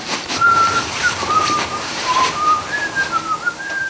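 A person whistling a slow tune: a string of held notes stepping down and up again, over faint background noise.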